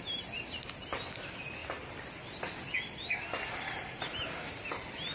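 Insects holding one steady high-pitched drone, with small birds giving repeated short, thin chirps, some rising and some falling in pitch. All of it is faint.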